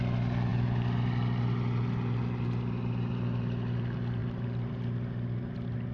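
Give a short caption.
Engine droning steadily over open water.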